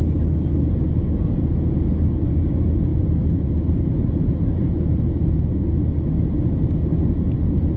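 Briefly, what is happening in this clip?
Steady cabin noise of a Boeing 737-800 in flight, heard at a window seat over the wing: the drone of its CFM56-7B turbofan engines and the rush of airflow, a deep even rumble that holds level.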